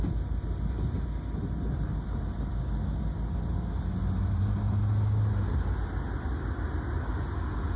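Distant diesel freight locomotive running as it approaches: a continuous low engine rumble, with a low drone that rises in pitch and swells louder around the middle.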